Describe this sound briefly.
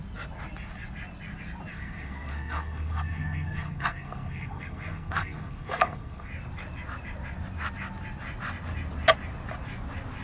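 Knife scoring the thick rind of a pomelo while the fruit is turned in the hand: scattered small clicks and taps over a low, steady background, with faint animal calls.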